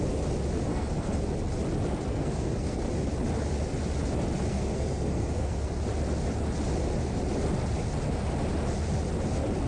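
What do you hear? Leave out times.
Wind rushing over the microphone of a camera on a Yamaha sport motorcycle riding at steady road speed, with the bike's engine running underneath. The rumble is loud and unbroken, with no clear change in speed.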